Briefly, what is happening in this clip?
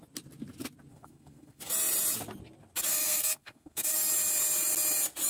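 Proman cordless drill boring into a small block of wood, run in four bursts.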